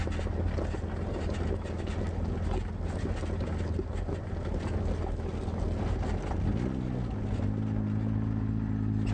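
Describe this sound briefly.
Polaris RZR side-by-side UTV engine running under way, its note rising and falling with the throttle several times.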